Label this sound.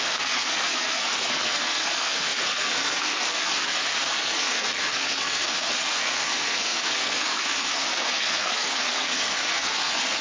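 water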